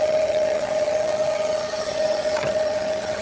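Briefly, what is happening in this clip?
Kenmore Intuition upright vacuum with a direct-drive beltless brushroll running steadily with a high, even whine, pushed over wooden deck boards and a doormat. A few short, sharp clicks come through now and then.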